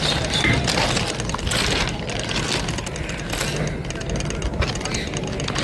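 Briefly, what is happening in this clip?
Footsteps crunching on railway ballast stones, with scattered sharp clicks.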